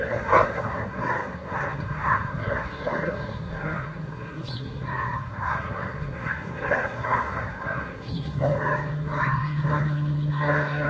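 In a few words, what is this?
dog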